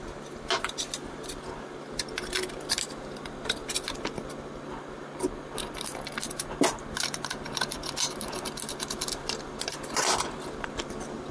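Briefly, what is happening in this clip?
Scattered light clicks and taps of a small screwdriver working screws and 3D-printed plastic bumper parts knocking against each other as they are handled.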